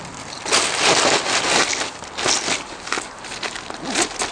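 Rustling and scraping as a fabric shoulder bag is handled and rummaged through right next to the microphone, with a loud rustle about a second in and several shorter ones after.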